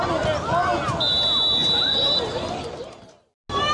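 Shouting voices of players and spectators during a youth football play, with a referee's whistle blown once for about a second to end the play. The sound then fades away briefly near the end.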